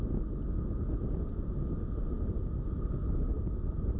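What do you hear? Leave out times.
Heavy wind and road noise on the microphone of a moving e-bike.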